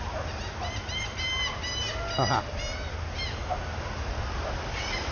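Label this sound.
bird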